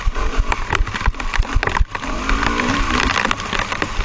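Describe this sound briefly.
Off-road dirt bike engine running hard through a trail ride, its pitch rising and falling with the throttle, over a constant clatter of knocks from the rough ground and rain pattering on the machine.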